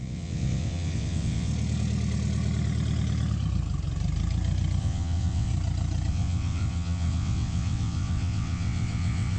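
A 1977 Volkswagen Westfalia camper's fuel-injected 2.3-litre air-cooled flat-four engine idling with a steady, even beat. The idle note changes about three and a half seconds in.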